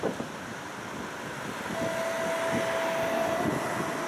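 Tram running with a steady rumble and a couple of knocks near the start. About two seconds in the noise grows louder and a single steady high tone sets in and holds.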